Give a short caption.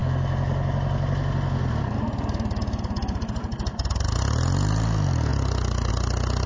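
Oliver 1250 tractor engine running under way.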